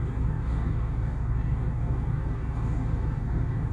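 A steady, low mechanical hum that keeps the same level throughout, with no knocks or changes.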